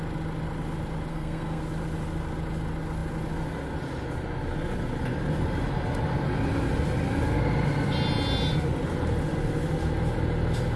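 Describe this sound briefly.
MAN NL323 Lions City Euro 6 city bus running.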